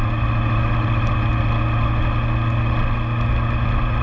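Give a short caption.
Motorcycle engine running hard under way, picked up by a bike-mounted camera, with wind rushing over the microphone.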